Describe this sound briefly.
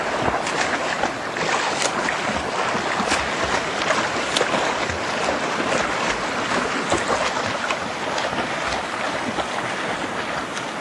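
Sea water splashing and sloshing close to the microphone, with the irregular splashes of swimmers' front-crawl strokes and some wind on the microphone.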